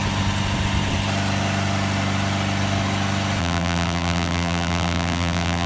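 Ford Transit Custom 2.2 four-cylinder diesel engine running steadily at raised revs held by a pedal depressor, warming up after the coolant was topped up.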